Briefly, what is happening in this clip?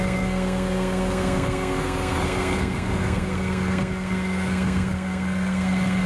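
Bobcat T650 compact track loader's diesel engine running steadily under load.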